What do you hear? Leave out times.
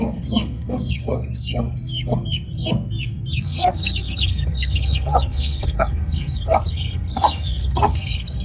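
Domestic chicken chicks peeping: a dense, continuous run of short, high, falling peeps.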